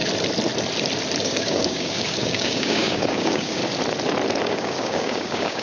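Small inflatable boat under way on choppy lake water: a steady rush of outboard motor, water and wind, without pause or change.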